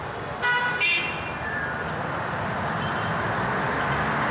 LA BAIGNOIRE DES AGITÉS/Klaxon meeting - LA BAIGNOIRE DES AGITÉS/Klaxon meeting Bab Al Faraj Aleppo, Syrie
Aleppo, Syria